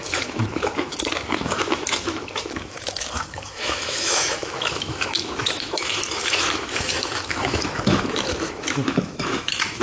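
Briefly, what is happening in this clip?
Close-up eating sounds: people biting and chewing crispy fried chicken drumsticks, with dense, irregular crunches and wet mouth sounds.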